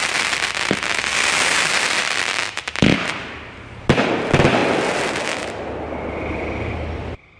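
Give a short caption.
A Black Scorpion 16-shot, 200-gram vertical firework cake firing.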